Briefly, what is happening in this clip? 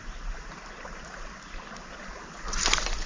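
Creek water flowing faintly.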